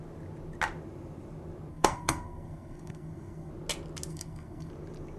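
Egg tapped against a glass mixing bowl and cracked open: a few sharp clicks, two close together about two seconds in, over a steady low hum.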